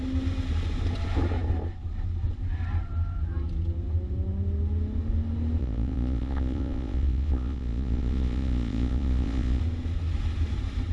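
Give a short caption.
Infiniti G35 coupe's 3.5-litre V6 engine, heard from inside the cabin under hard driving on an autocross course. The engine note climbs in pitch several times, each climb breaking off into a sudden drop, over a steady low road rumble.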